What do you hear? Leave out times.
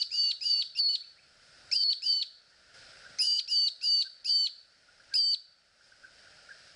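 Magpie-lark (peewee) calling: loud, short, sharp notes given in quick bursts of two to four, with pauses between, about thirteen notes in all.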